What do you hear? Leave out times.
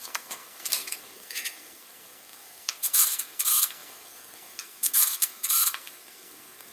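Fingers handling the plastic body of a Pentax Espio 120SW compact film camera with its back open: a few light clicks.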